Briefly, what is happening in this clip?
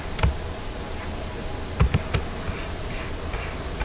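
Low steady hum of background noise with a faint high whine, broken by a dozen or so irregular small clicks and taps.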